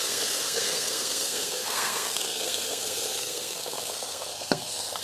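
Hot water sizzling and hissing on ghee-roasted semolina in a brass pot, the sizzle slowly dying down as the water settles. A spatula stirs it, with one sharp tap about four and a half seconds in.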